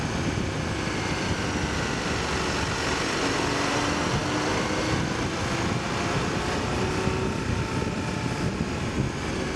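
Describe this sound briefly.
Motorcycle engine running at road speed, its pitch rising and falling as the bike speeds up and slows through the bends, under steady wind rush on the microphone.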